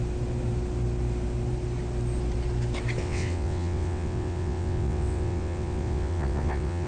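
Steady low electrical hum, with a few faint light clicks about three seconds in and two sharper clicks near the end.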